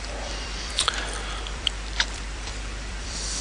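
A few faint, scattered clicks, one clearly louder about a second in, over quiet room tone, with a soft hiss shortly before the end.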